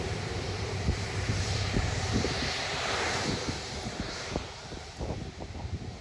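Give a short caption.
Jet engines of an Airbus A330 airliner running as it moves past close by.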